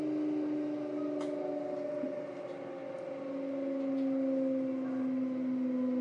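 Hitachi GTO-VVVF inverter and traction motors of a Kintetsu 1031 series train whining as the train slows, the tones falling steadily in pitch with a step about three seconds in, over the rumble of the running gear.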